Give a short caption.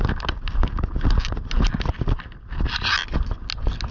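Footsteps of a person walking along an outdoor trail: a steady run of short, irregular scuffs and clicks over a low rumble.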